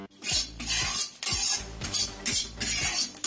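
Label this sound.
spatula stirring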